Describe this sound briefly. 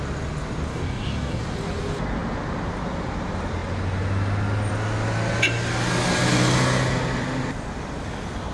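Busy city street traffic: car and taxi engines running and passing, with a few short horn toots.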